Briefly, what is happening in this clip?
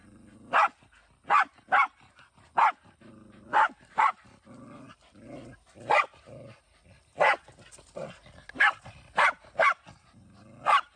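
A dog barking sharply and over and over, often two or three barks in quick succession, with a low growl at times between them. It is barking at another dog that is standing over a caught animal.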